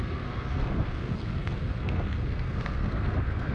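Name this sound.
vehicle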